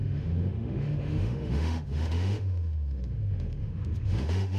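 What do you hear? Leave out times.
Race car's engine heard from inside its stripped-out cabin, revving up and dropping back again and again as the throttle is opened and lifted.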